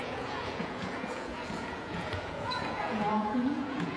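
Many children chattering at once in a large gym, with scattered thuds on the wooden floor. About three seconds in, one voice rises above the rest and is the loudest sound.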